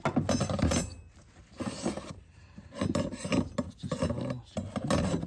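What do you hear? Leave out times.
Hands working the plastic fuel pump module seated in a BMW F10's fuel tank opening.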